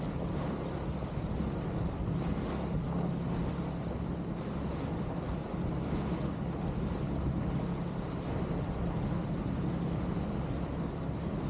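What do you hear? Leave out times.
A motorboat's engine running steadily at a constant pitch, with wind noise on the microphone.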